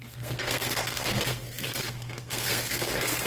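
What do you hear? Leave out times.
A plastic zip-top bag crinkling and rustling as it is handled, in a run of irregular crackles.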